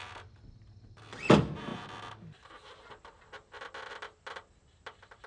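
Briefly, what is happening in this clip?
Sheet-metal trim being handled and fitted.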